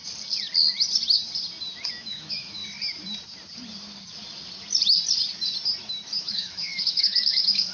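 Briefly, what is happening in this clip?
Songbird singing.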